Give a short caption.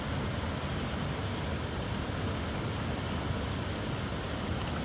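Floodwater rushing steadily over a weir and down its concrete apron: a continuous, even whitewater noise that does not change from start to end.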